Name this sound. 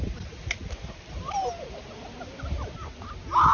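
crow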